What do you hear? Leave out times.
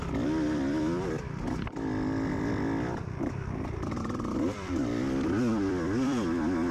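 Two-stroke Kawasaki Ninja motorcycle engine being ridden, revving up and down again and again.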